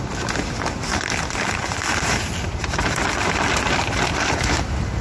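A plastic soil sack crinkling as soil is poured from it into a plastic tub, with irregular crackling and rustling that grows louder in the middle.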